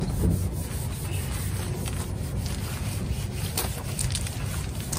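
Outdoor background noise: a steady low rumble with a few faint, scattered clicks.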